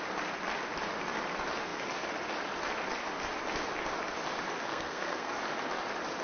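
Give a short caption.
Audience applauding.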